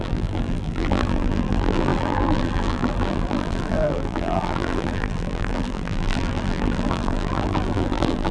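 Wind rushing over the microphone and mountain bike tyres rolling on a dirt trail on a fast descent, with the bike's frequent short knocks and rattles over the rough ground.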